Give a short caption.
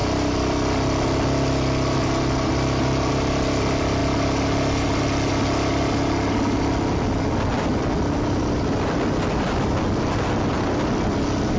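Motorcycle engine running as the bike rides up a winding mountain road, with steady wind and road noise.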